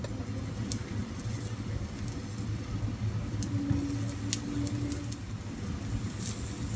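Soft, faint pats of chickpea and green gram patties being set down one by one on a lightly oiled dosa tawa, with a few light ticks over a low steady hum.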